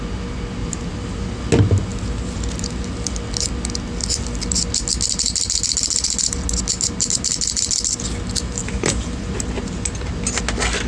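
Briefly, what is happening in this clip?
Rapid light metallic clicking and rattling from a Mitutoyo No. 1507 dial indicator being worked and handled after its sticky movement has been oiled. The clicking comes in runs.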